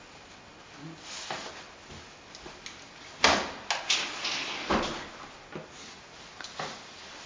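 A hand truck carrying a top-loading washing machine being lowered down a staircase one step at a time: a series of separate knocks and clunks as it drops from step to step, the loudest a little under three and a half seconds in.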